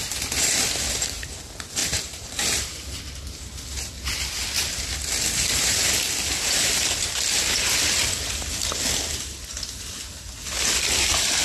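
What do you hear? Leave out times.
Sipping and slurping water as it drips from a freshly cut huỳnh kỳ vine held over the mouth, in short intermittent noisy sucks with quieter gaps between.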